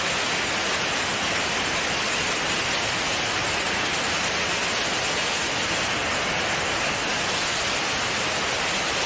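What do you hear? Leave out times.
Loud, steady rush of wind over a camera mounted outside on the wing of a C42 ultralight in flight. It is an even hiss with no distinct engine note standing out.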